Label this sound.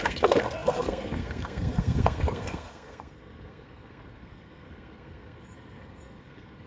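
paddle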